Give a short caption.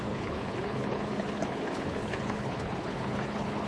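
A steady machine hum with a low drone and an even rushing noise, and a few faint ticks.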